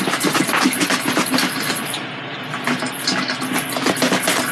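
Covered plastic breader bowl being shaken by hand, with catfish pieces and dry fish-fry breading knocking and rattling inside. The shaking comes in two spells, one starting about half a second in and one near the end, with a quieter pause between.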